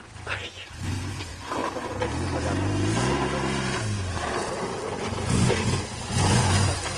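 BMW R 1200 GS Adventure's boxer-twin engine revving up and falling back as the bike is ridden slowly off-road. There are short blips of throttle near the end.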